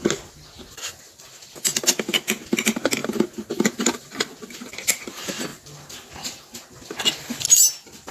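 Hand-handling noise of small metal parts on a PVC board: irregular clicks, light scraping and rattling as a saw blade and its clamp are fitted onto a motor shaft. One sharper click comes near the end.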